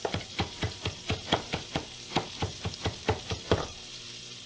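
Chef's knife chopping fresh mint on a wooden cutting board: quick knocks of the blade on the board, about three to four a second, thinning out near the end.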